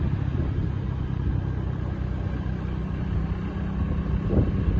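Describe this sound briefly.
A motor vehicle's engine hums steadily while driving along, with road and wind noise.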